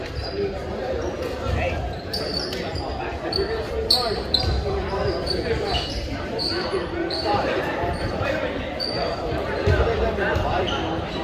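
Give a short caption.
Volleyballs being hit and bouncing off a hardwood gym floor in an echoing gymnasium, with scattered sharp smacks, short high squeaks, and a running chatter of players' voices.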